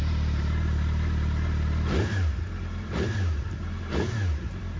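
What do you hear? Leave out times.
Suzuki Hayabusa's inline-four engine idling steadily through a Yoshimura aftermarket exhaust.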